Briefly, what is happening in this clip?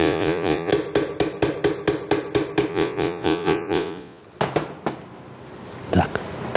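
Hammer striking a steel rivet set held on a solid rivet on a vise anvil, peening the rivet to form its head.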